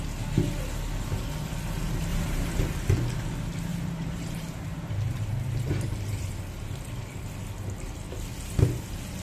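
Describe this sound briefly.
Tap water running into a bowl of strawberries in a stainless steel sink while hands rub them clean, with a few sharp knocks.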